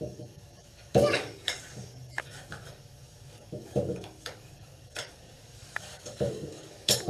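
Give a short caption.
Wooden puzzle pieces clacking and knocking against a wooden inset puzzle board and tabletop as a child handles and fits them in, in sharp irregular knocks scattered throughout.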